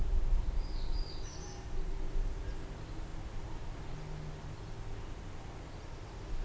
Buoy, Ucluelet, BC
Noises from distant buoy, boat and bird in fog